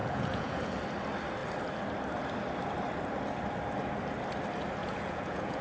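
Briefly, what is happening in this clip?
Steady wash of choppy harbour water with a passing cargo ship's machinery humming at a constant pitch.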